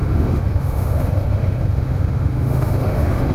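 Motorcycle on the move: a steady, loud low rumble of the engine and riding noise.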